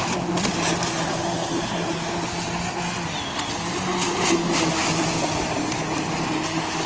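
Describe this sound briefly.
Twin Fightercat 3126 1600kv brushless outrunner motors of an RC catamaran speed boat whining at speed, with the hiss of spray from the hull as it circles on the water.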